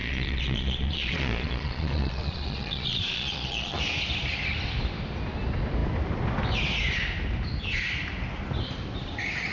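Go-kart engine running hard, heard on board, with repeated short squeals of kart tyres sliding through the corners on a polished indoor track floor.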